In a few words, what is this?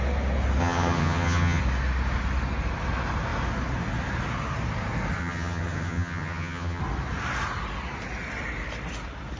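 motorcycle exhaust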